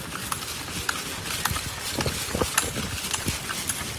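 Rumble of a moving hired passenger vehicle on the road, with irregular light rattling clicks and a few heavier thumps a little past the middle, as over bumps.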